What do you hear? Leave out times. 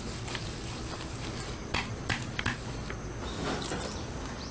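Raw steaks and their bones being handled on a stainless steel table and in a steel pan: scattered sharp knocks and taps at irregular intervals.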